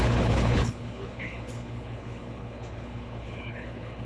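A loud rush of noise in the first second, then a domestic cat giving two short, faint, high meows over a steady low hum.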